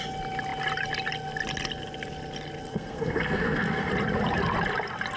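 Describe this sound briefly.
Scuba diver breathing through a regulator underwater: a hissing inhalation.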